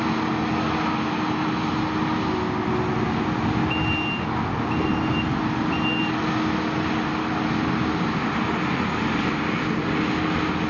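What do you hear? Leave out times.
Kubota SVL95-2 compact track loader's diesel engine running steadily under work, with a constant hum.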